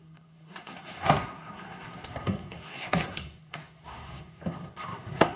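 Utility knife slitting the packing tape on a cardboard box, with scraping and rustling of the cardboard flaps in irregular strokes, three of them louder.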